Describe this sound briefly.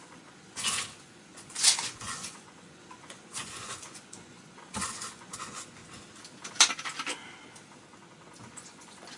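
Scattered light clicks and knocks of small objects being handled.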